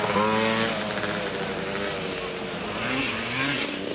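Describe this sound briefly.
Engine of a small two-stroke motocross bike revving up and down as it is ridden, its pitch rising and falling with the throttle many times over.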